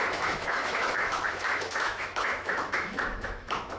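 A small audience applauding, the clapping thinning out and fading toward the end.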